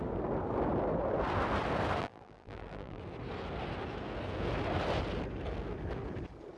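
Wind buffeting the microphone on the open deck of a moving CityCat catamaran ferry. The gusts cut off sharply about two seconds in, build again, and drop near the end, over the ferry's steady low rumble.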